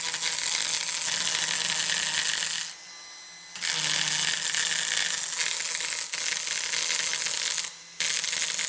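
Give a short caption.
Proxxon power carver with a small chisel tip cutting short grass strokes into basswood.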